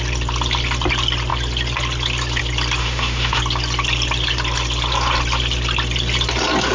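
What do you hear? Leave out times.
Water sloshing and trickling as gold paydirt is panned.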